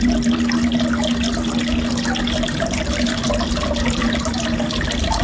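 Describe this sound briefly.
Aquarium water trickling and bubbling steadily, with many small drips and splashes.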